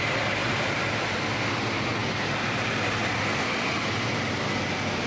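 Steady engine drone: a low hum with a broad hiss over it, unchanging throughout.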